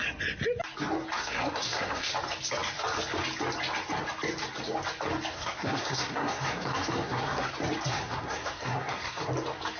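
Water splashing and sloshing in a small basin of foamy bathwater while a cat is bathed, with many irregular small splashes.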